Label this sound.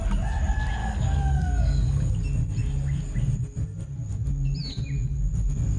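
rooster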